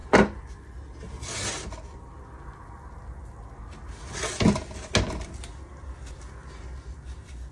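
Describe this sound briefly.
A scattered series of sharp knocks, clanks and short scrapes of a metal pan and tools being handled and set down.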